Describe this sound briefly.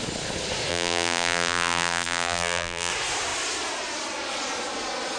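Student-built high-power rocket's motor firing at liftoff.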